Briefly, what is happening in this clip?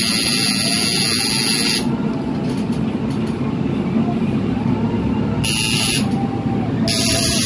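Coil tattoo machine buzzing as it needles skin.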